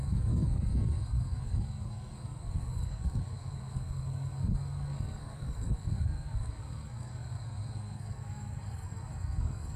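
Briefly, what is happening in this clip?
Insects trilling in a steady high drone over gusty wind rumble on the microphone, with the faint steady hum of a distant propeller aircraft engine underneath.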